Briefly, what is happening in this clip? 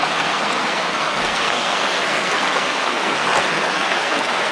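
Steady rush of flowing water, with a few faint, light knocks scattered through it.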